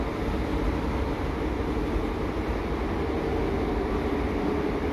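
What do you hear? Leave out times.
Cabin noise inside a British Rail Class 150 Sprinter diesel multiple unit on the move: steady low rumble of wheels on rail and its underfloor Cummins turbo-diesel engine driving through a Voith hydraulic transmission.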